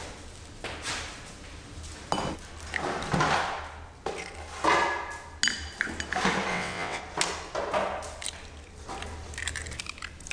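Eggs cracked one after another with the blade of a kitchen knife over a stainless steel mixing bowl: a run of sharp taps and clinks from knife on shell and on the steel rim.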